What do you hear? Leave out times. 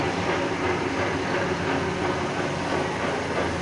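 Hydraulic hopper pan mixer running, its mixing arms turning in the pan: a steady mechanical hum from the motor and drive, with a faint high tone over it.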